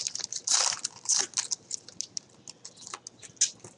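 Trading card pack wrapper being torn open and crinkled by hand, a quick run of sharp crackles that thins out after about two seconds into a few scattered crinkles.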